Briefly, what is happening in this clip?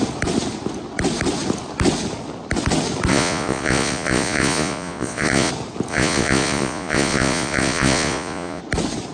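Consumer firework barrage going off in rapid succession.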